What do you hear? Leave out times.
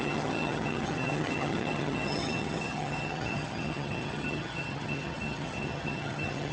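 Kaohsiung Circular Light Rail tram (CAF Urbos 3) rolling past on curved track, its wheels squealing in high steady tones over the running rumble.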